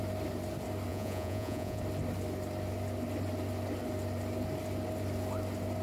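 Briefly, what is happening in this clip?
A boat's engine running steadily at an even speed, its pitch unchanging.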